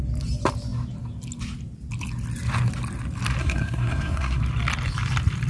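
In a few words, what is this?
rooster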